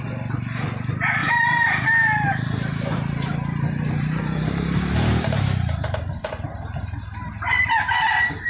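A rooster crowing twice, the crows about six seconds apart, over a low steady hum that fades out about five and a half seconds in.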